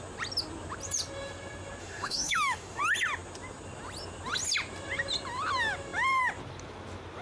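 Birds calling: a run of sharp chirps that sweep steeply downward in pitch, along with short arched whistles, coming in quick groups for about eight seconds and then stopping.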